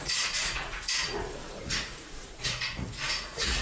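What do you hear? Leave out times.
A sow snuffling and snorting with her nose to the bedding.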